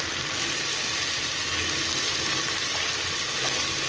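Freshly added sliced onions sizzling steadily in hot oil in an aluminium pressure cooker.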